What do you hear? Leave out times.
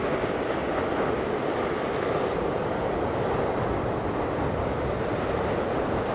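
Heavy surf breaking over a rocky shore: a steady rush of waves with wind buffeting the microphone.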